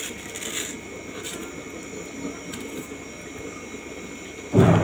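Soft, faint scraping of a serrated knife peeling the skin off a ripe mango over a steel bowl, a few light strokes with a steady faint hum behind. Near the end a brief, much louder low sound cuts in.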